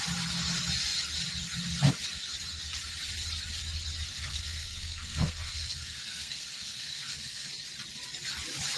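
Cubed pumpkin, potato and onion sizzling in hot oil in a kadai, just tipped in: a steady hiss, with two light knocks about two and five and a half seconds in.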